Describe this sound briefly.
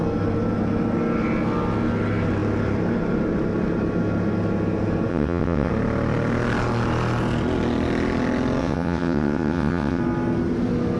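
Sport motorcycle engine running at highway cruising speed, with wind rush and the engines of a large pack of motorcycles riding alongside.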